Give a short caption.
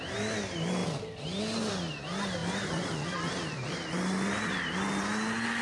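Corded electric string trimmer running, its motor whine dipping in pitch and recovering again and again as the spinning line bogs in long grass.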